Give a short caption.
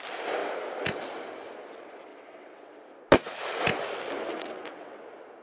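Caliber Big 1's consumer artillery shells fired one after another.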